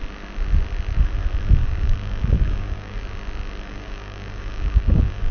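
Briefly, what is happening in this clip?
Steady low electrical hum from the recording setup.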